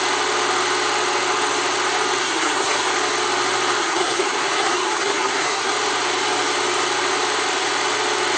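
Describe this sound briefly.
8mm film projector running: a steady mechanical whir with a low hum, unchanging throughout.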